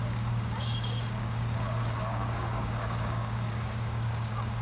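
An International tractor's engine idling steadily while hitched to a pulling sled, before the pull starts.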